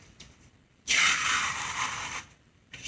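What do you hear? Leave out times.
Clothes iron pushed across a damp tea towel laid over a diamond painting canvas.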